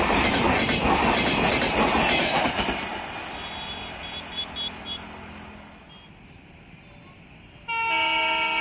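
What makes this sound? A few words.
train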